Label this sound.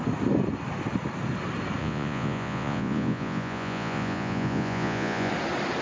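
jet engine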